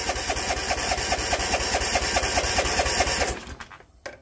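The Bolens ST110 garden tractor's engine being cranked over by its starter, a steady rhythmic chugging of about seven beats a second that stops about three and a half seconds in. The cranking has a hesitation that the owner hears as wrong, suspecting a faulty compression release or valves far out of adjustment.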